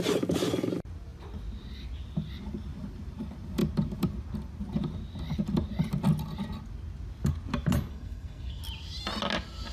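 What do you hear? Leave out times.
Steel wire brush scrubbing flaking rust off a small metal part of an old staple gun.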